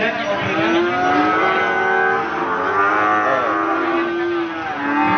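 Cattle mooing: several long, drawn-out calls, overlapping at times.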